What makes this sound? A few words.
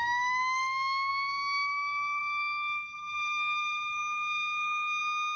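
siren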